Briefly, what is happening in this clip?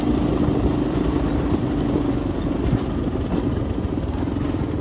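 An engine running steadily at a constant speed, a droning hum that holds one pitch throughout.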